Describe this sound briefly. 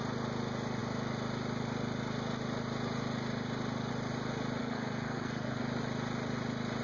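Craftsman LT1000 lawn tractor's Kohler 16 hp OHV engine running steadily.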